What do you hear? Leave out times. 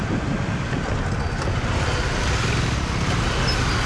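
Steady, loud wind rumble on the microphone of a motorbike moving at speed, over scooter engine and road-traffic noise.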